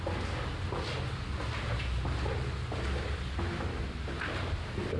In einem Fussgängertunnel, der unter der Bundesstraße N17 verlaufend die beiden Ortsteile verbindet. Das Geräusch von Schritten im hallenden Gang des steinwandigen Tunnelgebäudes. Im Hintergrund ein Fahrzeug, das auf der oberen Straße den Tunnel überquert.
Inside a pedestrian tunnel under the N17 main street. The sound of steps reverbing in the brick wall tunnel building. In the distance a car crossing the street above.
Luxembourg, 7 August 2012, ~14:00